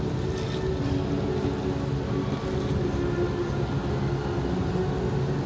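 Steady low rumble of distant city ambience, with faint held tones above it.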